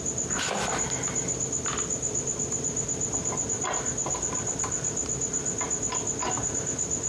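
A cricket chirping in a steady, fast, even pulse, faint and high-pitched. A short rustle about half a second in and a few light clicks of small parts being handled sit over it.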